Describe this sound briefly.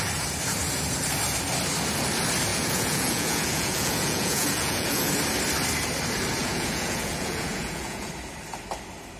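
A D345 diesel locomotive approaches with its engine hum building. Loaded ballast hopper wagons follow, rolling past close by with a loud, steady wheel-and-rail roar.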